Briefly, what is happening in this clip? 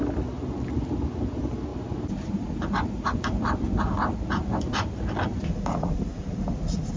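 Felt-tip pen writing on a paper sticky note.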